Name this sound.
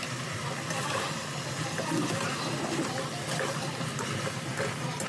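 stirring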